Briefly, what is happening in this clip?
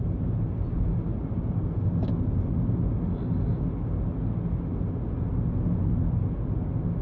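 Car driving at motorway speed: steady rumble of tyres and engine.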